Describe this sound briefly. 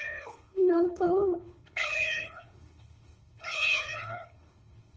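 Domestic cat meowing repeatedly.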